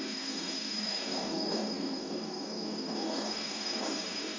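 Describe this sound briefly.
Automatic masking tape log cutting machine, its spinning circular blade slicing through the tape log in repeated cuts.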